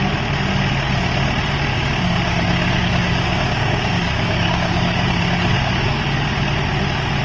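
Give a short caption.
Diesel engine of an Escorts backhoe loader running steadily at an even pitch while the machine digs with its backhoe.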